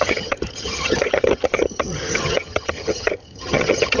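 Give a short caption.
Fishing reel being wound in, its mechanism clicking, with scattered knocks.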